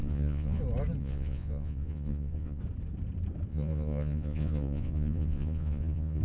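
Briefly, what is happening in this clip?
Car cabin noise while driving on a gravel dirt track: a steady low rumble of engine and tyres, with frequent small ticks and crunches from stones under the tyres.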